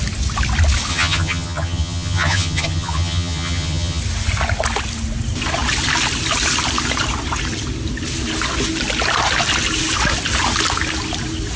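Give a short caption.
Shallow water sloshing and trickling, with many small irregular splashes.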